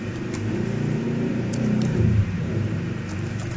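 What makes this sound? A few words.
computer keyboard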